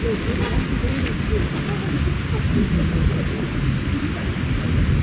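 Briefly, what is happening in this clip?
Backpacking gas stove burning with a steady hiss under the pot, with light stirring and rustling.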